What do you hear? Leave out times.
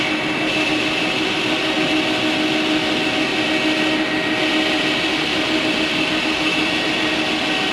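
Steady whir of running machinery.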